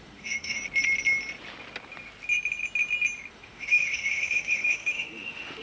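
Small bells jingling as they are shaken, in bursts of rapid high ringing: one starting about half a second in, another around two and a half seconds, and a longer run from about four seconds on.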